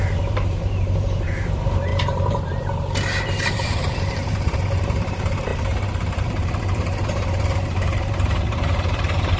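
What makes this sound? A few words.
diesel engine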